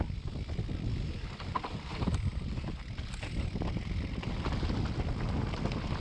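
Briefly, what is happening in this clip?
Mountain bike tyres rumbling over a stony, rutted track, with wind buffeting the camera microphone.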